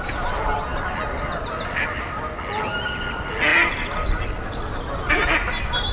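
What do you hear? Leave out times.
Many birds calling and chirping together in a dense morning chorus.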